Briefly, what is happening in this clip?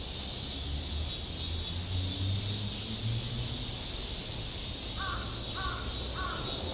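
Steady, high-pitched, pulsing chorus of summer cicadas.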